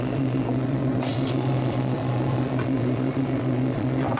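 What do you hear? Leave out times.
Steady electrical hum from shop equipment, with scattered light clicks and a few brief high-pitched hisses.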